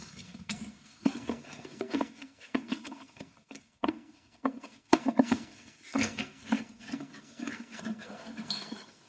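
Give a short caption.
Metal parts of a homemade blender (shaft, washers, bearing) being fitted into a jar by hand: irregular clinks, knocks and rubbing.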